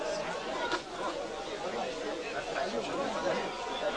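Several people talking over one another in casual conversation.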